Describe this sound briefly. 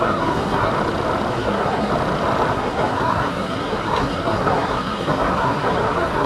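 Steady background noise, like a fan or machinery running, at an even level. A few faint, light metallic clicks come through it as a small flathead works at a stuck bearing on a fishing reel's shaft.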